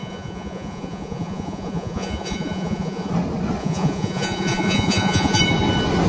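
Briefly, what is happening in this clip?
TECO Line replica Birney streetcar rolling along its track toward the listener, growing steadily louder as it draws near.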